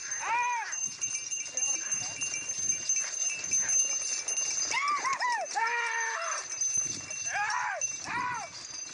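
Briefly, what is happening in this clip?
Men's loud hollering and rising-and-falling shouts, urging on a pair of running bulls that drag a wooden sled. The calls come in repeated bursts over a faint steady high whine.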